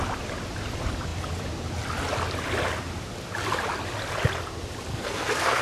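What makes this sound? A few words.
water waves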